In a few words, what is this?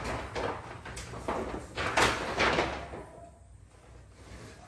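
stepladder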